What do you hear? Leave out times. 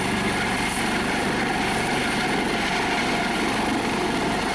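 Eurocopter AS365 Dauphin twin-turbine helicopter hovering low and descending to land: steady turbine whine and rotor noise with several constant high tones.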